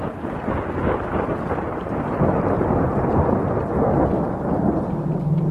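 Thunderstorm: rolling thunder rumbling over steady rain. A low steady hum comes in about four and a half seconds in.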